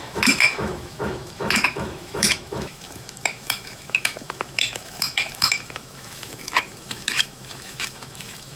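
Metal cutlery clinking against dishes, a run of irregular sharp clinks, some ringing briefly, that thins out near the end.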